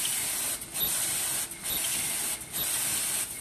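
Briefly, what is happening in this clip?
High-speed automatic KN95 mask machine running.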